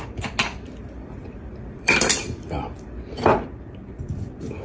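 A few light scrapes of a vegetable peeler on a carrot, then a steel Chinese cleaver on a wooden cutting board: a quick cluster of sharp knocks about two seconds in and one loud knock about a second later.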